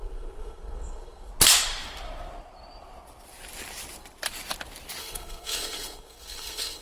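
A single sharp shot from a Hammerli AirMagnum 850 CO2 air rifle about one and a half seconds in, fading quickly. No burst from the aerosol target can follows: the can was empty, and the pellet only holed it. Later come a string of short rustling noises.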